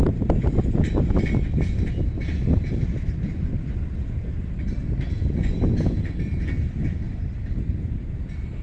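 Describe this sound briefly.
CSX freight train cars rolling past: a steady rumble of steel wheels on rail, broken by irregular clicks and clanks as the wheels cross the joints.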